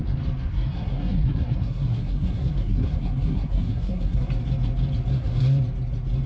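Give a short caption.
A 1965 Ford Mustang fastback's engine running steadily in cold weather after sitting for three months.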